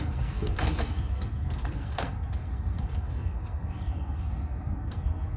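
Scattered light clicks, taps and rubbing as wooden shims are pushed in under a window frame at its sill, over a low steady rumble.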